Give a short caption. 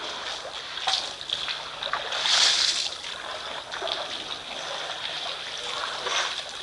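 African elephants drinking at a waterhole: irregular splashes of water as trunks dip in and lift out, over a steady high-pitched tone in the background.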